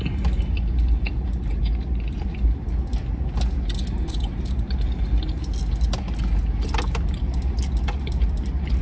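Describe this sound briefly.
Someone eating in a car: scattered clicks and light clatter from a fork and food packaging over a steady low rumble.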